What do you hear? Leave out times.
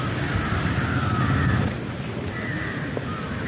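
Crows cawing repeatedly in the background.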